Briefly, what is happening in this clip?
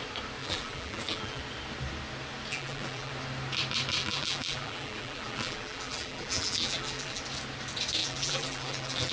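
Kitchen knife chopping onion on a plastic cutting board: irregular sharp taps of the blade striking the board.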